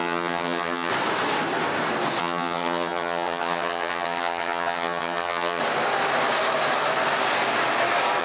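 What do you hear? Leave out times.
A pack of dirt-track race cars running laps, several engines at once with their pitches rising and falling as the drivers get on and off the throttle through the turns.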